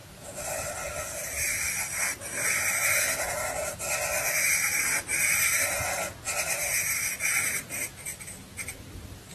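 Pencil scratching on paper in a series of short drawing strokes, stopping about eight seconds in.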